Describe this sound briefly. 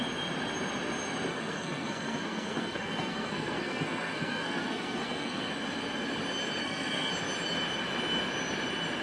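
ÖBB Class 1116 electric locomotive passing.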